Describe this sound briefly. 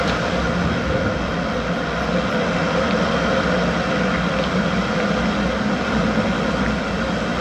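Car engine and tyre noise, a steady hum and rumble as the car drives along a sealed road, with a few small knocks.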